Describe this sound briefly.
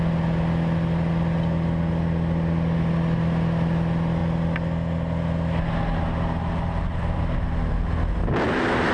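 Single-engine light aircraft's piston engine and propeller droning steadily inside the cabin.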